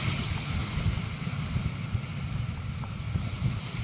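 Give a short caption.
Rough sea washing and foaming over shoreline rocks, with a gusting wind rumble on the microphone underneath.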